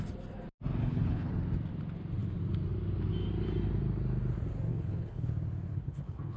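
Motor vehicle engine running with a steady low hum. The sound cuts out for an instant about half a second in.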